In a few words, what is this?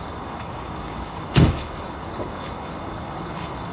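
car door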